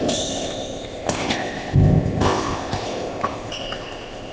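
Doubles badminton rally: sharp racket strikes on the shuttlecock about a second apart, with a thud of footfalls on the court, echoing in a large hall.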